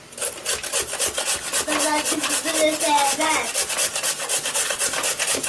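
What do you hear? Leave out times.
A carrot being grated by hand on a metal box grater.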